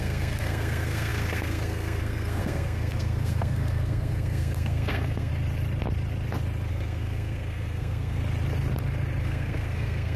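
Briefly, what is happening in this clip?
2001 Hyundai Porter mini truck's diesel engine idling steadily, with a few sharp knocks and clicks over it.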